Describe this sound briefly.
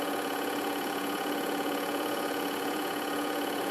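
Film projector running: a steady mechanical whir with a constant hum that does not change across the scene cuts.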